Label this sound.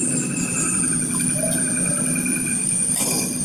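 insects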